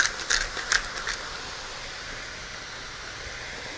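Salt shaker shaken over a stainless pot of sliced bell peppers and onions frying in olive oil: a quick run of sharp ticks, about four a second, that stops about a second in, over the steady faint sizzle of the frying vegetables.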